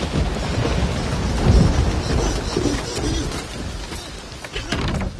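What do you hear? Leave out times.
Heavy rain pouring.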